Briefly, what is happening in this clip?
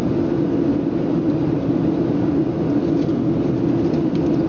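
Steady drone of a Boeing 737-700's CFM56-7B turbofan engines and rushing airflow, heard inside the cabin during the climb after takeoff. It is a low, even roar with a faint steady hum above it.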